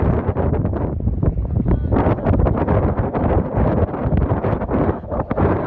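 Wind buffeting the microphone: a loud, continuous rushing rumble with gusty crackles throughout.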